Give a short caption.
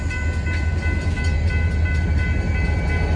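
Freight train passing close at a grade crossing: freight cars rumbling and clattering along the rails.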